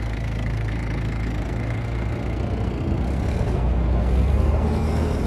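Tractor-driven Virdi thresher running empty on a test run: the tractor engine and the spinning threshing drum make a loud, steady mechanical din with a deep hum underneath, growing a little louder about four and a half seconds in.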